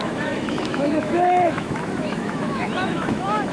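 Scattered, overlapping shouts and calls from people around an outdoor soccer match, with one louder drawn-out call about a second in.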